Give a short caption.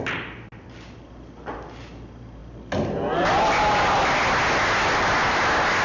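A pool shot.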